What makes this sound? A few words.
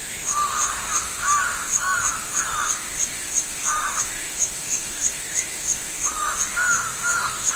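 insect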